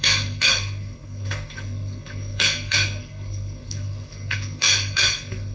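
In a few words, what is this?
utensil on bowl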